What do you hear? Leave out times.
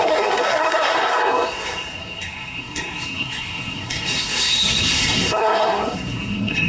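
Freight cars, coil cars and covered hoppers, rolling past with steady wheel clatter and rumble.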